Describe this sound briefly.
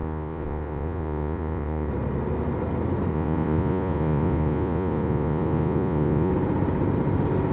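Detroit Diesel Series 60 diesel engine of a 2002 MCI D4000 coach, heard from on board, running steadily.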